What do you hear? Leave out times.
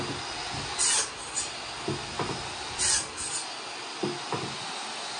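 Electric cut-off saw running and chopping wooden edgings to length.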